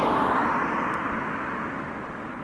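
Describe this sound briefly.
Honda Super Cub 50's small single-cylinder four-stroke engine running on the move, mixed with wind and road noise at the handlebar-mounted camera.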